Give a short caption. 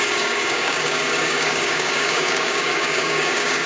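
Old geared-head metal lathe running, its headstock gears turning in an oil bath with a steady whine of several tones.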